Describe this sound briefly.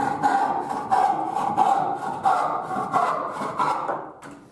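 An old family handsaw cutting through a board clamped in a wooden bench vise with quick, even push-and-pull strokes.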